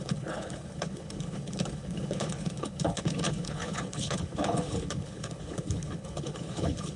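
Scattered light clicks and taps at irregular intervals, the sharpest about two seconds in, over a low steady hum.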